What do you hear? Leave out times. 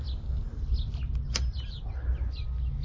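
Small birds chirping over and over in short, high calls, over a steady low rumble.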